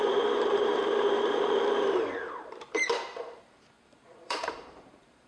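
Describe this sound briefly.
Electric stand mixer running.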